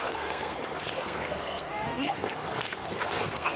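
Shallow sea water splashing and sloshing as people move about in it, several short sharp splashes, with voices in the background.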